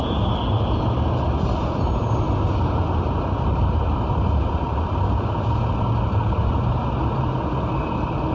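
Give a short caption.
City street traffic heard from above.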